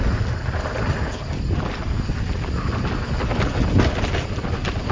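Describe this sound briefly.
Rocky Mountain Slayer mountain bike descending a loose dirt trail at speed, recorded from a mic on the bike: continuous tyre noise on dirt with chain slap and frame rattle and many sharp knocks over roots and rocks.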